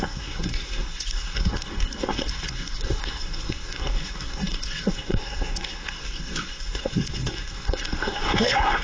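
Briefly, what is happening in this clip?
Underwater reef ambience: scattered clicks and crackles.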